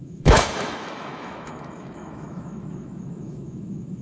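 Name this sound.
rifle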